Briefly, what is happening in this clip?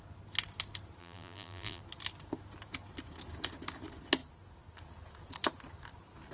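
A chinchilla gnawing and chewing nut pieces.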